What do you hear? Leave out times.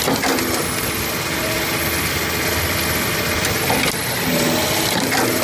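Lollipop production-line machinery running with a steady hum and low rumble, with scattered clicks and knocks.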